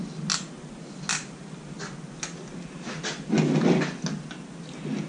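A string of small sharp clicks and taps, with a short scraping rustle about three and a half seconds in: a meat injector being handled and knocked against a plastic container as it is dipped in to refill with injection liquid.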